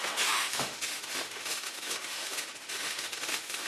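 Clear plastic kit bag with sprues inside rustling and crinkling as it is handled, a continuous crackle that is loudest about half a second in.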